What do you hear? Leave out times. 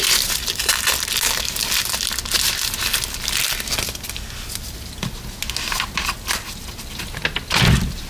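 Gloved hands handling an oil filter and a plastic motor-oil jug: crinkly rustling and small clicks.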